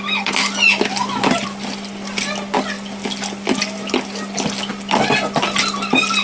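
Wet squishing and scattered sharp clicks of a hand mixing raw turkey pieces with seasoning in a plastic container, over a steady low hum.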